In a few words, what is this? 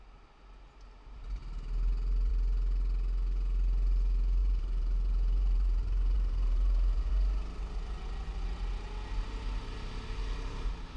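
go-kart engine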